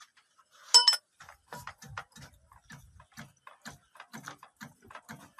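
Spanner clinking and tapping on the metal fittings of an old stationary diesel engine, with one loud ringing metallic clink about a second in, then a run of lighter clicks and knocks.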